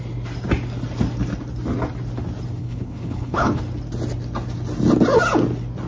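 Zipper on a soft fabric bag being worked, with rustling as things are handled inside it, in several short irregular strokes; the longest and loudest comes a little after four and a half seconds in.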